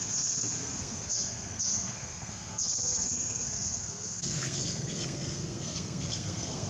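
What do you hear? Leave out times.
Outdoor ambience.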